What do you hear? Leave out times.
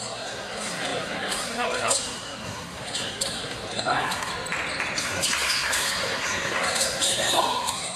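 A basketball being bounced on a hardwood gym floor, with repeated sharp impacts, amid players' and spectators' voices, echoing in a large sports hall.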